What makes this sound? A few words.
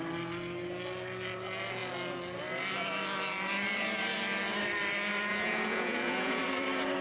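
buggy engine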